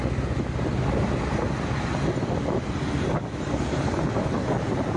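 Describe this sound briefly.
Wind rushing over the microphone of a moving motorcycle, with the bike's engine and road traffic underneath, steady throughout.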